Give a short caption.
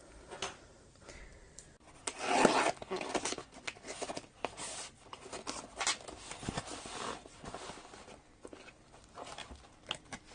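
Packing tape torn off a cardboard box.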